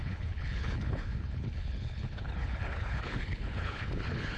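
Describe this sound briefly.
Wind buffeting the microphone of a mountain bike's action camera on a dry dirt-trail descent. Under it the tyres roll on the loose dirt and the bike rattles over many small bumps.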